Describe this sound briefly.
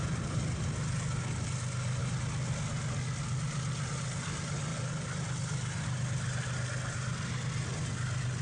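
Steady engine drone with road and wind noise, heard from a vehicle driving at an even speed.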